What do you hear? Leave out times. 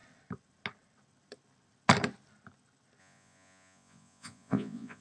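Scissor blades prying and scraping at the hard plastic case of an Apple EarPods box, making irregular clicks and knocks.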